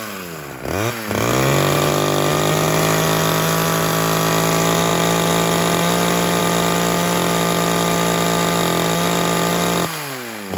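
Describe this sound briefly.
Stihl 011 AV two-stroke chainsaw on a test run.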